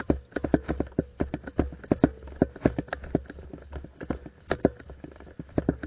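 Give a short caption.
Footsteps of people walking briskly over dry grass and pine-needle-covered ground.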